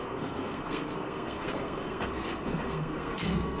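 A lifter getting set at a heavily loaded barbell: faint shuffling and a few small clicks, then one short knock about three and a half seconds in as he takes hold of the bar.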